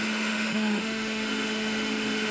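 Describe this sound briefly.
Makera Z1 desktop CNC mill's spindle turning at about 13,000 rpm while a 6 mm single-flute end mill cuts a pocket in aluminium.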